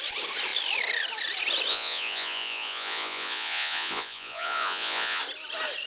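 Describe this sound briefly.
Brushless electric motor of an Ansmann Master Smacker RC monster truck, converted to a Castle Mamba Max system on a 3S battery, whining high as it is throttled up and down over and over.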